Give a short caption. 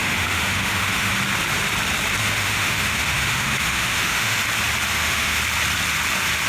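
A jet of water from a hose splashing onto wet paving and against plastic flood barrier panels: a steady hissing rush of spray.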